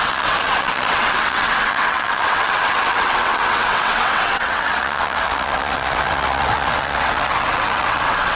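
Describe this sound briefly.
Road traffic: vehicles passing one after another.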